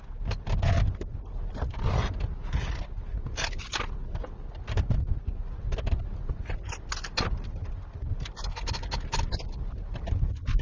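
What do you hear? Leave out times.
Irregular metal clanks, rattles and scrapes from a generator being moved along a homemade overhead crane.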